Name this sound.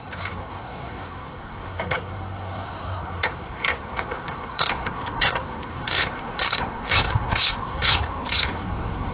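ratchet wrench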